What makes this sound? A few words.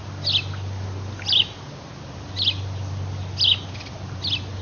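animal call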